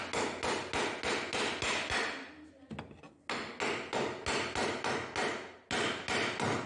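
Hammer blows on the end of a long wooden plank braced against the metal body of a Renault 1.5 dCi K9K EGR valve. There are three runs of light knocks, about three a second, with a short pause between them. The knocks turn the stuck valve and work it loose from its seat.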